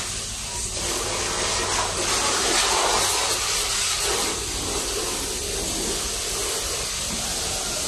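Vacuum cleaner running steadily, a continuous hissing rush of air over a low motor hum.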